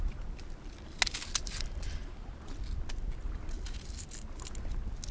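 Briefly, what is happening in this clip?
A knife peeling the dry, papery skin off a small onion, giving irregular crackling and scraping strokes.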